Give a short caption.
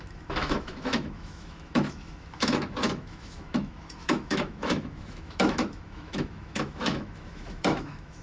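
Hand ratchet wrench clicking in short, irregular strokes as a bolt is backed out, with small metal clicks and knocks all through.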